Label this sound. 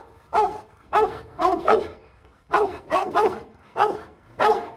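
dog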